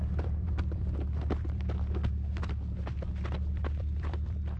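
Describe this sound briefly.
An off-road truck's engine idling with a steady low drone, with irregular footsteps on gravel and rock close to the microphone.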